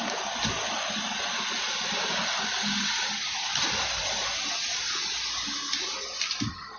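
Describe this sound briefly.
Steady rushing noise with a low hum from vehicles running on a ferry's enclosed car deck.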